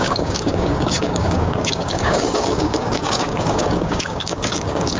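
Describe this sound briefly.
Mantis shrimp eaten close to the microphone: the shell crackles and crunches as it is bitten and pulled apart by hand, with chewing. Many small clicks and crackles run on without a break.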